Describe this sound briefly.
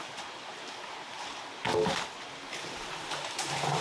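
A large knife chopping into green bamboo culms.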